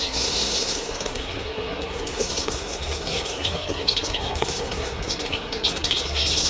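Cooking oil ladled from a steel oil pot and poured into a pressure cooker, trickling and dripping, with light clicks of the ladle against the steel.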